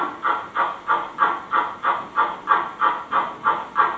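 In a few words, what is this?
model locomotive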